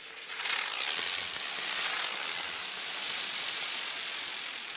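A 'Two Color Space Ship' consumer firework spraying sparks with a loud, steady hiss as it lifts into the air. The hiss swells about half a second in and fades toward the end.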